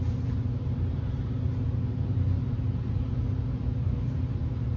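Steady low hum with a faint buzz above it: room tone from a running fan or similar machine.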